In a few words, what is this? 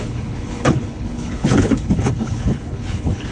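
boat hull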